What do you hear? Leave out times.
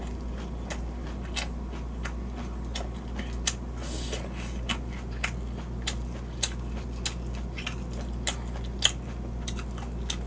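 Close-up eating of seafood jjamppong noodles.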